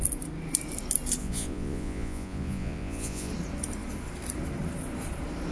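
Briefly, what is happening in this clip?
Fine sandpaper on a thin stick rubbing the copper contacts of a car seat-adjustment switch: faint, scattered scratches and small clicks.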